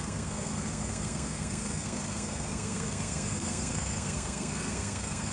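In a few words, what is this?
car engine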